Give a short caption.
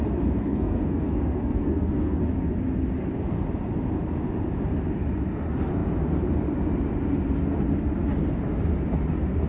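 Freight train of covered grain hopper wagons rolling past: a steady low rumble of steel wheels on rail with faint clicks.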